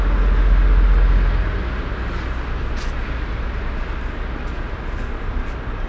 Binckhorst, La Haya, Países Bajos - soundwalk along Melkwegstraat
recorded with zoom H4, and two DPA microphones
Zuid-Holland, Nederland, European Union